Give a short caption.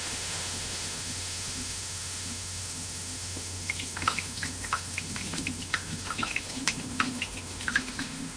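Flatbread dough frying in a wide pan of hot oil: a steady sizzle that comes up as the dough goes in, with many short sharp pops and crackles scattered through it.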